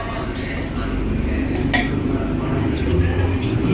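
Wooden spatula stirring and lifting cooked biryani rice in a metal pot, with one sharp knock of the spatula against the pot about two seconds in.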